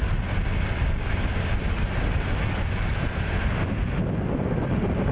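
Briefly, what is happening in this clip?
Steady wind noise buffeting the microphone over the road noise of a moving vehicle.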